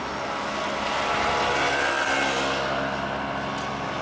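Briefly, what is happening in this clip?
Road traffic passing close by.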